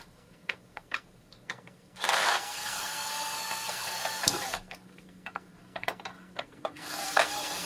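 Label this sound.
power drill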